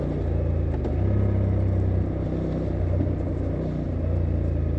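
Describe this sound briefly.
Honda XL750 Transalp's 755 cc parallel-twin engine running under way. Its pitch rises and falls several times as the throttle and gears change.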